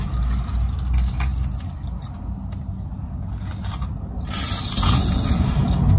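Aerosol can of PB Blaster penetrating oil spraying, a hiss, onto a rust-seized rudder post to loosen it. A faint short spray comes early, then a louder, longer spray begins about four seconds in.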